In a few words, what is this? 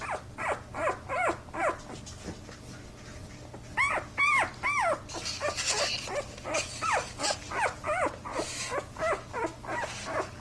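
puppy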